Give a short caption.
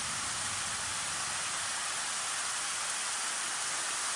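Heavy rain pouring down steadily on a wet street, a constant hiss.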